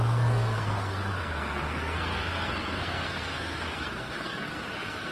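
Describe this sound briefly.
A van driving through deep floodwater, its engine humming low while its wheels throw up spray with a steady rushing wash of water.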